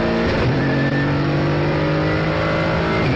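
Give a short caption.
Mercedes-AMG GT4 race car's twin-turbo V8 heard from inside the cabin at racing speed.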